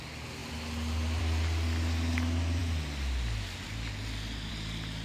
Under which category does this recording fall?
Sound effects > Vehicles